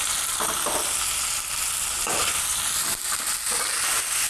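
Chopped onions sizzling in hot oil with cumin seeds in a metal kadai, a steady frying hiss. A few sharp clicks come through it in the second half.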